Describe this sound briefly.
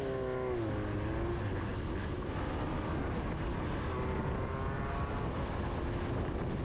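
Yamaha XJ550 motorcycle engine running through an Ikazuchi aftermarket muffler, its pitch rising and falling again and again as the throttle is worked.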